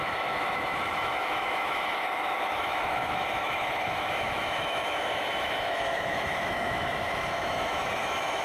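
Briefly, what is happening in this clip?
Radio-controlled scale Hidromek 640WL wheel loader running: a steady mechanical whine made of several held tones over a low rumble.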